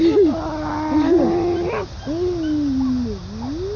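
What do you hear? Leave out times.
Beagles baying on a rabbit's trail.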